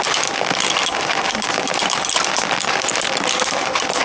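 Wooden lace bobbins clicking against one another as pairs are crossed and twisted in bobbin-lace making: a quick, irregular clatter of light clicks.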